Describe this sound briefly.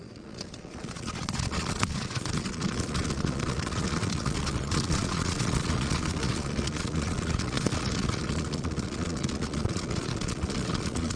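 Ground fountain firework spraying sparks.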